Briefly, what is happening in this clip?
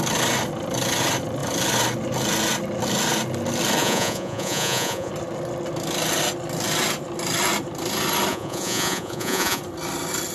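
Hand chisel cutting into a block of wood spinning on a belt-driven electric wood lathe.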